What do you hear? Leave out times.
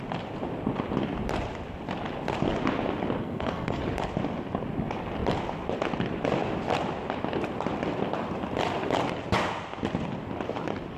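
Massed fireworks and firecrackers going off all over a city, heard from a distance: a continuous rumble of bangs with dense crackling and frequent sharp reports.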